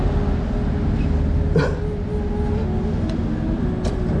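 Steady low rumble of road traffic with a faint sustained engine hum, and one sharp click about one and a half seconds in.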